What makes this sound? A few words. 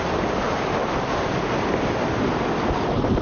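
wind noise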